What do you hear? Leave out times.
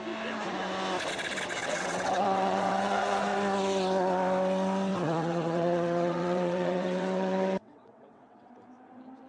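Rally car engine at full stage pace, growing louder as it approaches.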